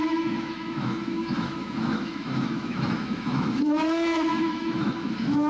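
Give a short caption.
Norfolk & Western 1218, a Class A 2-6-6-4 articulated steam locomotive, working toward the camera with a steady rhythmic exhaust beat.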